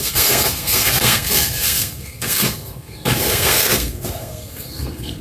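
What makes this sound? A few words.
broom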